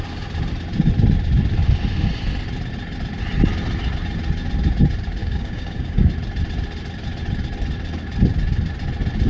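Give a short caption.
Sailboat's auxiliary engine running steadily while motoring: a steady hum under an uneven low rumble, with a few soft thumps.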